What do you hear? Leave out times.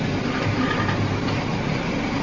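OO gauge Hornby Class 29 model diesel locomotive running along the track with its freight train: a steady electric motor hum with the faint rolling of wheels on rail.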